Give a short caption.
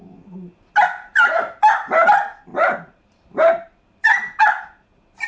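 Dog barking in quick runs of sharp barks, several runs with short pauses between them. The dog is barking in reaction to the sound of fireworks.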